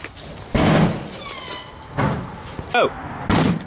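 Two loud bangs of a door, about three seconds apart, the first followed by a brief ringing; a softer knock falls between them.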